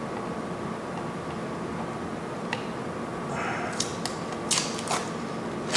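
Protective plastic film being peeled and picked off an EVGA GTX 1080 Ti FTW3 Hybrid graphics card: quiet at first, then a few short, sharp crinkles and clicks from about halfway in, bunched together near the end.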